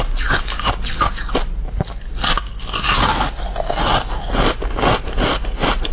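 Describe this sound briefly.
Pink carbonated ice being bitten and chewed close to a clip-on microphone: dense, continuous crackly crunching.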